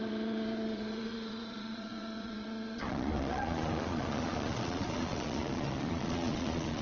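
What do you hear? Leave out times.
GT6-14 wire straightening and cutting machine running.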